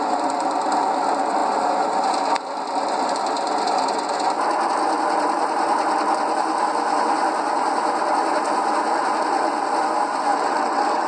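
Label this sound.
threshing machine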